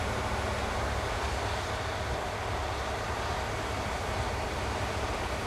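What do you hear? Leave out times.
Claas Lexion 8700 combine harvester running steadily while cutting and threshing rice: a constant machine noise with a deep rumble and a steady hum.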